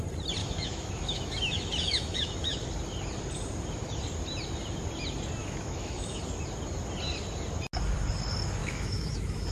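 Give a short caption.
Forest ambience: small birds chirping here and there over a steady high insect hum and a steady low background noise.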